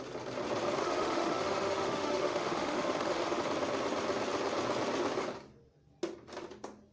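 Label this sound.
sewing machine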